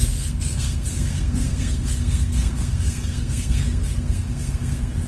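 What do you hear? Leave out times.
Long acrylic fingernails scratching through short hair on a man's scalp: a run of quick, crisp scratches.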